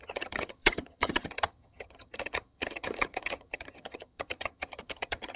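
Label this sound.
sound effect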